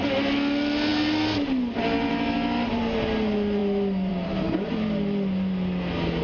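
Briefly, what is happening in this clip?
Toyota AE86 Corolla race car's four-cylinder engine heard from inside the cabin under full racing load. It revs up through each gear with a sharp drop in pitch at every upshift, and its pitch steps down under braking between the straights.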